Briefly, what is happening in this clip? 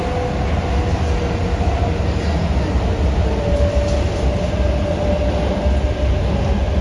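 Interior of an MTR K-Train (Hyundai-Rotem electric multiple unit) running through a tunnel, heard from inside the passenger car: a steady, loud low rumble of the train on the track, with a faint whine that drifts slowly in pitch.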